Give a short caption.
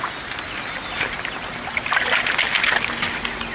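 Water splashing in several short bursts: a hooked largemouth bass thrashing at the surface as it is reeled in to the bank.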